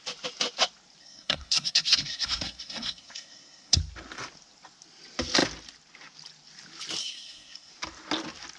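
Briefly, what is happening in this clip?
Water sloshing and trickling as concentrate is scraped and rinsed out of a homemade hydrocyclone bowl, a converted Weber kettle barbecue bowl, into a pan. Irregular scrapes and knocks of a plastic scraper against the bowl sound between splashes.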